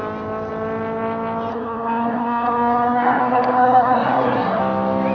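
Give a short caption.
Gas engine and propeller of a large-scale R/C P-47 Thunderbolt model in flight. The drone grows louder and rises in pitch as the plane closes in.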